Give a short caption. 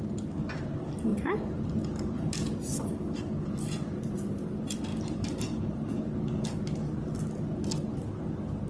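Small plastic pony beads clicking against each other, scattered light ticks, as cord is threaded through them and the beadwork is handled, over a steady low hum.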